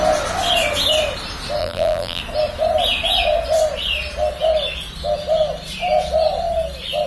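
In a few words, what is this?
dove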